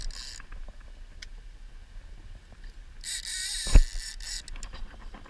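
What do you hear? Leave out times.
Multiplier fishing reel buzzing in three short bursts as line is pulled off against the drag under a heavily bent rod.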